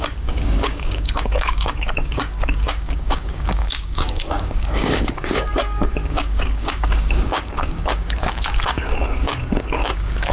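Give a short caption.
Close-miked mouth sounds of eating spicy enoki mushrooms in chili oil: steady wet chewing with many crisp clicks.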